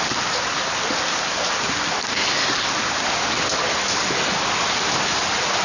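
Brine trickling and dripping down the blackthorn brushwood walls of a salt graduation tower, a steady rain-like patter with a few sharper drips.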